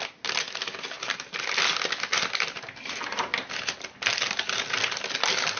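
Metallised anti-static bag crinkling and rustling as hands unwrap a graphics card from it, in irregular crackles with a brief lull under half a second in.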